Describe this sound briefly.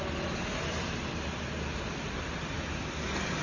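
Steady road traffic noise with a low rumble of engines and tyres.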